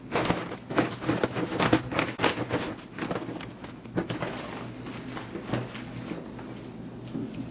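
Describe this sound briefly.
Thin plastic produce bags crinkling and rustling in irregular bursts as groceries are lifted out of a reusable shopping bag and set down on a table.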